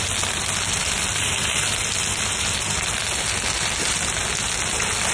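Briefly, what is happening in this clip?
Pork belly sizzling in a pan on a portable gas stove.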